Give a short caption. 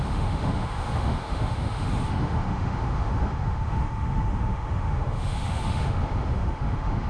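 Wind and road noise on a bicycle-mounted camera while riding, a steady loud rumble with a thin constant whine underneath.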